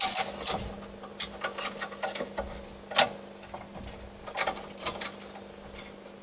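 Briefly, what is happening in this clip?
Scattered clicks, knocks and light rattles of a steel bipod being fitted onto an airsoft Barrett M82A1 replica rifle.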